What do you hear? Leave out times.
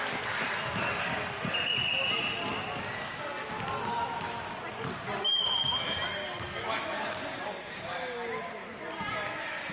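A basketball bouncing on a hardwood gym floor among the voices of children and spectators in a large hall.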